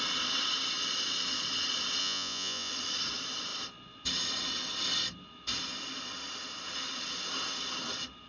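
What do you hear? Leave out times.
Sandblasting in a blast cabinet: the blast gun hisses loudly with compressed air and abrasive as it strips paint from a Tonka toy's steel parts.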